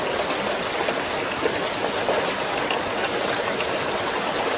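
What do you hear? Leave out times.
Steady rain: a dense, even hiss of falling rain with many single drops ticking through it.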